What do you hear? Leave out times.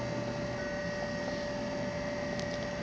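Steady electrical hum with a few faint high steady tones, and now and then faint scratches and taps of a pen drawing on a paper strip.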